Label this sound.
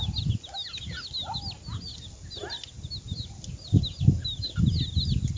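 chicken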